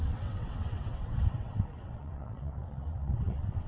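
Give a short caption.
The 100 mm Wemotec electric ducted fan of a Black Horse Viper XL RC model jet, running in flight as the model passes overhead: a steady rush with a thin high whine. Gusty wind rumble on the microphone lies underneath.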